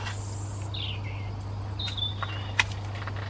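A metal spoon clinking and scraping in a glass jar, several short clicks with the sharpest about two and a half seconds in. Small birds chirp a few times in the background over a steady low hum.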